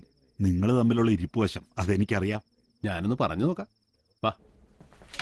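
A cricket chirring steadily in a thin, high, finely pulsed trill under a man's spoken dialogue. Near the end it cuts off abruptly, leaving faint room noise with a few light clicks.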